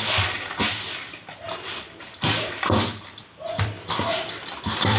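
Hands mixing and squishing hot jaggery-coated sesame seeds in a large steel pan, a loose rustling. Two sharp knocks, one about three seconds in and one near the end, from the steel spoon striking the pan.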